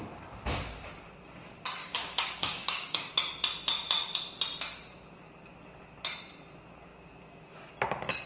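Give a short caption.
Spoon and utensils knocking and scraping against a stewpot and small bowls while tomato paste is added and stirred into a beef stew.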